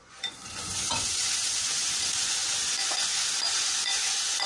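Finely chopped mushrooms dropped into a preheated stainless-steel sauté pan with a little oil, beginning to sizzle about half a second in and frying steadily, with scattered sharp crackles.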